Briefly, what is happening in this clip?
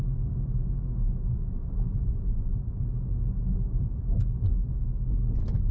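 A car being driven, with a steady low rumble of engine and road noise.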